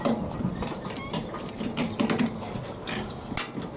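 Screwdriver and gloved hands working at a screw in a microwave oven's sheet-metal base plate: scratchy scrapes and small metallic clicks, with one sharp click near the end.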